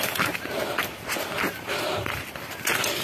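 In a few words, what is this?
footsteps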